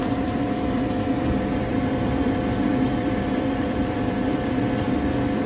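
Gas furnace's draft inducer fan running with a steady hum and a few held tones, during the igniter warm-up before the gas valve opens.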